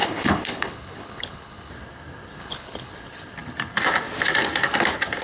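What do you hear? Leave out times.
Hard plastic charger casing and parts being handled and fitted together: irregular clicks, knocks and scrapes.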